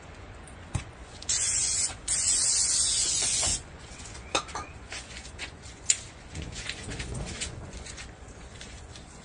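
Aerosol can of starting fluid sprayed into the gap between a tire's bead and its rim in two hissing bursts: a short one, then after a brief break a longer one of about a second and a half. A few light clicks follow.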